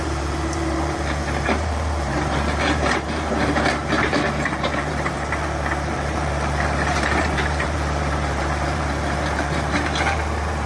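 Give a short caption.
Komatsu PC75UU-2E mini excavator's diesel engine running steadily, with scattered clicks and rattles from the machine's tracks and arm as it works and moves.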